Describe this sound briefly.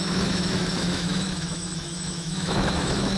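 SK450 quadcopter's four Sunnysky 980 kV brushless motors and propellers buzzing steadily up close, heard from the craft itself in flight.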